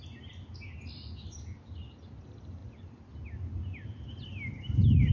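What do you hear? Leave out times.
Songbirds chirping and singing, with low cooing notes repeated in short series.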